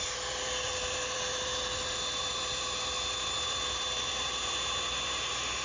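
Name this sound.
hair dryer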